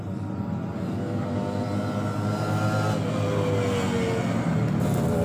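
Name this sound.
motorcycle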